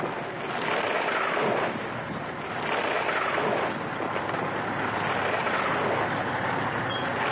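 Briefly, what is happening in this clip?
Tractor engines running with a steady drone while clearing land.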